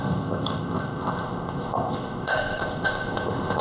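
A spoon clinking and scraping against a small glass bowl while a tapenade, panko breadcrumb and oil mixture is stirred: scattered light taps, with the sharpest clink about two and a half seconds in.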